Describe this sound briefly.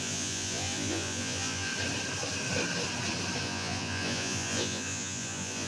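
Steady loud hiss of pork pieces sizzling in hot oil in a wok over a gas wok burner, stir-fried with a metal spatula that scrapes lightly a few times.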